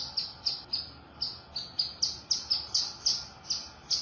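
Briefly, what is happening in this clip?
Female ciblek gunung (prinia) calling.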